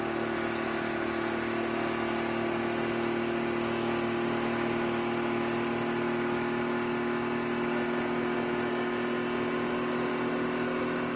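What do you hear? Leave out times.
Motorboat engine running steadily at speed while towing a tube, a constant hum that does not change pitch, with the rush of the boat's wake water under it.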